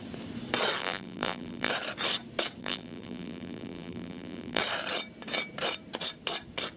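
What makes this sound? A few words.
power tool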